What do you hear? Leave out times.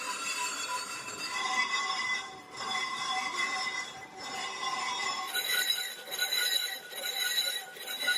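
Lathe cutting tool turning a cast iron truck brake drum, the metal-on-metal cut giving a steady high ringing squeal. The pitch of the squeal changes abruptly several times.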